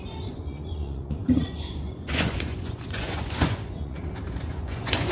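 Plastic zip-lock bag crackling and crinkling as it is handled and opened, starting about one and a half seconds in, after a short soft knock.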